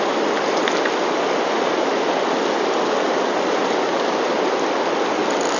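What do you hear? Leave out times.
Fast river water rushing steadily past the wading angler. Three short high-pitched buzzing bursts come through it.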